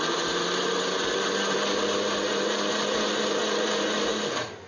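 Electric blender running at a steady speed, puréeing chillies, shallots, garlic and ginger with water into a wet spice paste. The motor cuts off about four and a half seconds in.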